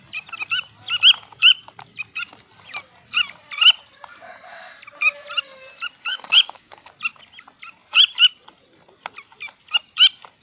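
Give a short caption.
Young grey francolins calling in a cage.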